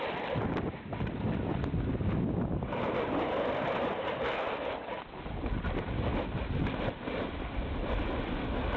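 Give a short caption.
Loud rush of wind buffeting the microphone, mixed with the hiss of sliding over snow, while moving fast down a ski slope.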